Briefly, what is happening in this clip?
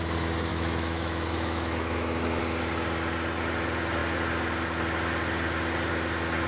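Single-engine piston airplane's engine and propeller droning steadily at climb power, heard from inside the cockpit.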